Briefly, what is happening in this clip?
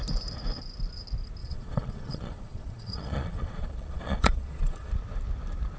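Spinning reel being cranked to bring in a hooked fish, its handle clicking over a low rumble of handling against the body-worn camera.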